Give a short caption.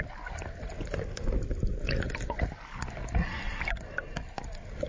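Water gurgling and sloshing around a camera at or below the surface, broken by irregular splashes and knocks.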